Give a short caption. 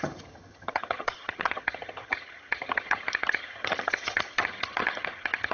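Sustained small-arms gunfire.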